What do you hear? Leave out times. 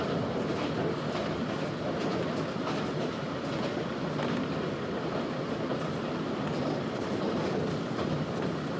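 Inside a Nagaragawa Railway diesel railcar on the move.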